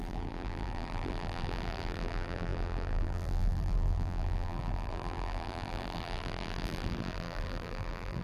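Class 158 diesel multiple unit rolling into the platform at low speed: a steady low rumble of its underfloor diesel engines and wheels on the rails, loudest about three to four seconds in as the cars pass close by.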